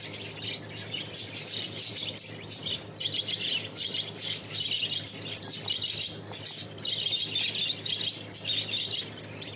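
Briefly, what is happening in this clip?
A flock of budgerigars chattering without a break: many birds warbling and chirping over each other.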